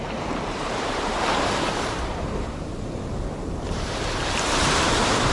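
Sea waves breaking and washing up a beach, swelling twice a few seconds apart, with wind rumbling on the microphone.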